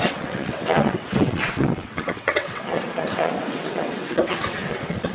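Irregular clicks, knocks and scrapes of a hand tool working on the metal gearbox of a small outboard motor's lower unit.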